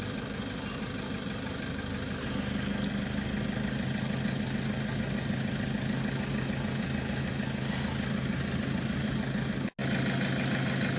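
A parked van's engine idling steadily, with a momentary dropout about nine and a half seconds in.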